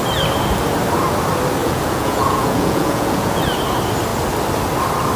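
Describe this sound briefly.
Steady low rumble of outdoor background noise.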